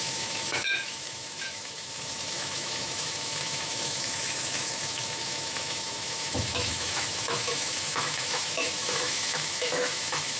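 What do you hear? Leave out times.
Sliced onions and ginger sizzling in hot oil in an aluminium pot.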